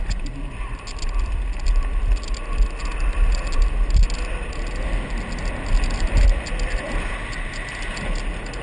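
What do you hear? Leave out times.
Mountain bike ridden over a rough forest trail: a steady low rumble of wind on the microphone.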